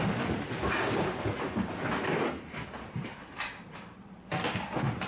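Irregular rustling, scraping and light knocks of power-supply adapters and their tangled cables being pulled by hand out of a package, busier at first and quieter in the middle.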